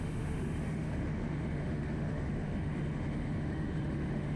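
Quest Kodiak's PT6A turboprop engine and propeller in steady cruise on the approach, heard as an even, unchanging drone inside the cockpit.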